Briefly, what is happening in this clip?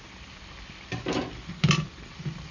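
Small green peppers sizzling steadily in a nonstick frying pan.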